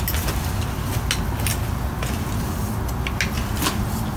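Scattered light clicks and taps over a low background rumble as rusty steel bar stock is handled and set up on a miter saw, with a quick run of clicks near the end. The saw is not running.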